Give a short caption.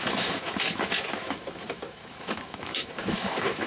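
Hand tools and pipe fittings being handled, with irregular metallic clinks, clicks and clatter and a few sharper knocks.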